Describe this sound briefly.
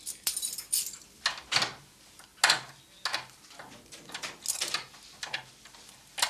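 Irregular metallic clicks and scrapes of hands working at a window catch, prying and fiddling at the latch.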